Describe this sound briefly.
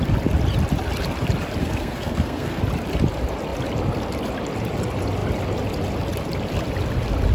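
Wind buffeting the microphone in uneven gusts over the steady rush of river current.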